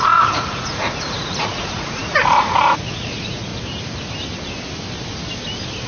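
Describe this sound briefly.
Common raven nestlings begging at the nest.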